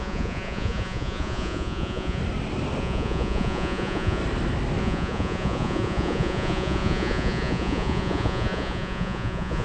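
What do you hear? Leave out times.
City road traffic going by, with a steady rumble and hiss.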